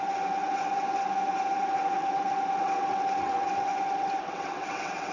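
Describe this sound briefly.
Milling machine spindle running with a steady whine.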